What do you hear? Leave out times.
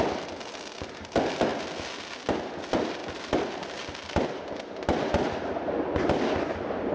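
Aerial firework shells bursting in quick succession.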